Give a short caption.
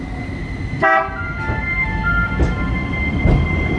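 Iyotetsu VVVF inverter-controlled tram passing on street track.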